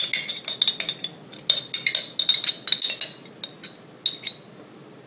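A metal spoon scraping and clinking against the inside of a glass jar as pepper salsa is scooped out into a glass bowl: a quick, irregular run of clinks that thins out and stops about four seconds in.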